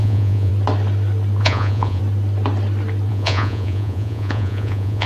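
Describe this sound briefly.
Spatula scraping and knocking against a wok while stirring rice in coconut milk.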